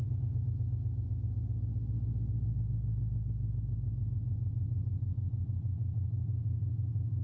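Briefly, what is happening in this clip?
2013 Ford Mustang GT's 5.0-litre V8 running through BBK VariTune adjustable mufflers, heard from behind the car. It idles steadily.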